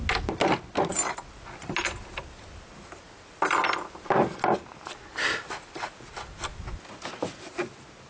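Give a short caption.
Rusty nails being pried and pulled out of an old weathered wooden plank with a hatchet's nail claw and pincers: repeated sharp knocks, clinks and scrapes of steel against nail and wood, coming in quick clusters.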